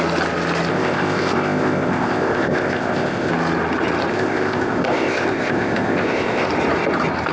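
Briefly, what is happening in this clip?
Steady outdoor rumble with wind noise on the microphone.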